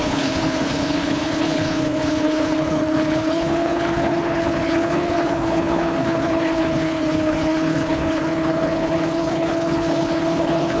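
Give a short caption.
Brushless electric motors and propellers of a small multirotor drone whining steadily, heard up close from the on-board camera.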